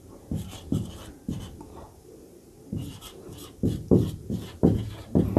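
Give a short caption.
Whiteboard marker writing on a whiteboard.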